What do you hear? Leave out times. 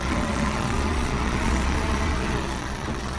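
JCB backhoe loader's diesel engine running under load, its pitch rising and falling again and again as the machine works and moves.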